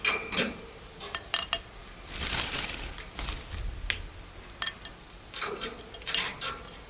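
Scattered sharp clicks and soft rustling from cockatiels preening freshly wet feathers and moving about a wire cage, with a longer burst of rustling about two and a half seconds in.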